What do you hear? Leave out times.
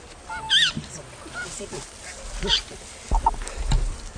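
Bonobos giving a few short, high-pitched calls that rise and fall in pitch.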